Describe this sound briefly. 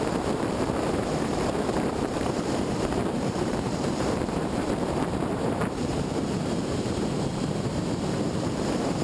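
Subaru Forester 2.5XT at track speed, its turbocharged flat-four engine running under load under heavy wind noise on an exterior-mounted camera's microphone.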